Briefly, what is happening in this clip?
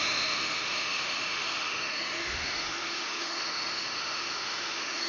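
Hilti TE 905-AVR electric demolition hammer switched on with no bit fitted.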